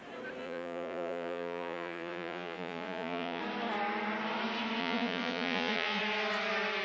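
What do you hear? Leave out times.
Several 125 cc two-stroke single-cylinder Grand Prix race bikes running at high revs as the pack passes close, their engine notes rising and falling as the riders shift and throttle through the corner.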